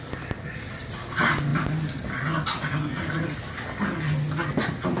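Dog play-fighting with a cat, making short, low, repeated growls with a few light knocks from the scuffle.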